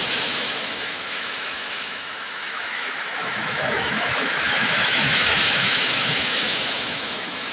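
Sea waves breaking and washing up a pebble beach, the surf swelling and easing: loud at the start, dipping, then building to a second surge past the middle before fading near the end.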